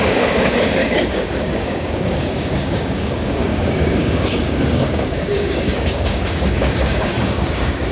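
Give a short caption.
Freight train of boxcars and tank cars passing very fast and close. A steady, heavy rumble of wheels on rail with continual clattering over the rail joints.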